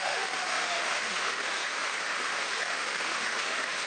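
Audience applauding steadily as the finalists walk on stage.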